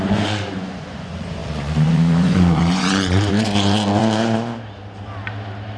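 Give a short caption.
Dacia Sandero rally car's 0.9 TCe three-cylinder turbo engine revving as the car pulls away.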